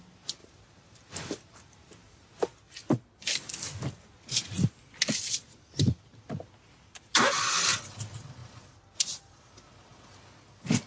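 Knocks and clunks of a person climbing into a John Deere Gator utility vehicle and settling at the wheel, with a short rush of noise about seven and a half seconds in. Near the end the vehicle starts and runs with a low steady hum.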